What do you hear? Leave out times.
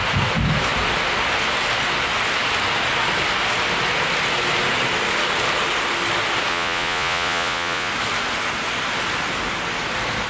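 HO-scale model train of KiHa 58 and KiHa 55 series diesel railcars running along the track, its wheels and motors making a steady rolling hiss that swells as the train passes.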